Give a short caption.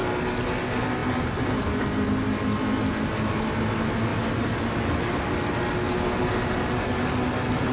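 Onboard sound of a first-generation Subaru BRZ's 2.0-litre flat-four engine running hard on a race track, heard inside the cabin. Its pitch climbs and drops again and again as it pulls to high revs and comes off throttle, over steady tyre and road noise.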